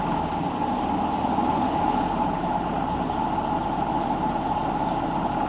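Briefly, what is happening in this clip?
Steady engine and tyre noise of a car being driven, even throughout with no sudden events.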